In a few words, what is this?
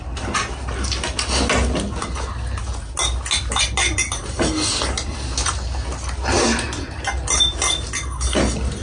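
cutlery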